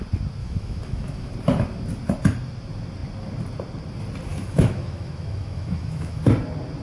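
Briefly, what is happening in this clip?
Golden retriever chewing and tearing at a cardboard box: scattered sharp crunches and rips at irregular intervals.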